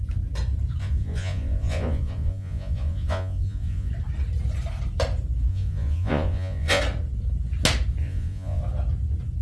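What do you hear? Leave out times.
Irregular clicks and knocks over a steady low rumble.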